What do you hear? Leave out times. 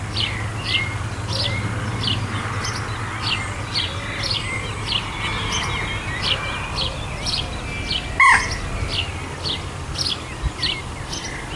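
Wild birds calling around a pond.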